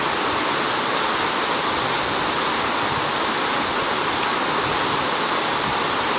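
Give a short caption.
Steady, unbroken rushing hiss with a steady high-pitched band on top, without distinct events.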